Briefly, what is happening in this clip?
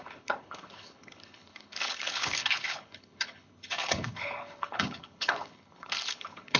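Cable handling on the back of a solar panel: PV leads and small plastic cable clips tapping, clicking and rustling against the panel's frame and backsheet. Irregular clicks and knocks.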